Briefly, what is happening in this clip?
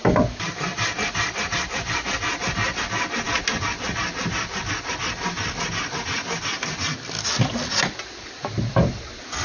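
Hand saw cutting wood in quick, even strokes, in long runs broken by short pauses, with a few sharp knocks between the runs.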